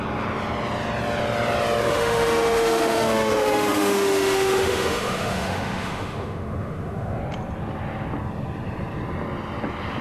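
Electric-powered Legend Hobby 86-inch A-1 Skyraider RC warbird with a 20x14 propeller making a low fly-by. The propeller drone grows louder to a peak about two and a half to three and a half seconds in, drops in pitch as the plane passes, and fades.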